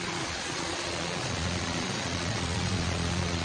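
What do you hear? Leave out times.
PDQ LaserWash 4000 touchless car wash spraying high-pressure water over the car in a steady, loud hiss.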